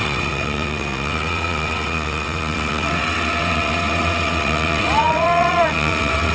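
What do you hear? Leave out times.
Go-kart engines running on the track, heard from onboard. The engine pitch swells and drops with the throttle.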